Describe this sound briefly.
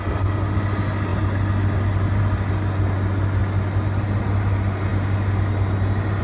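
Claas Jaguar self-propelled forage harvester chopping standing corn for silage: a steady mechanical drone with a steady high whine, unchanging throughout.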